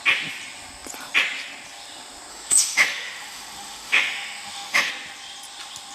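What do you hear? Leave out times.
Dholes giving short, sharp alarm calls at a leopard up a tree.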